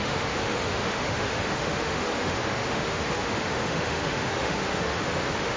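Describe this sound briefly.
Steady rush of water from Thi Lo Su, a tall multi-tiered limestone waterfall, an even noise that does not change.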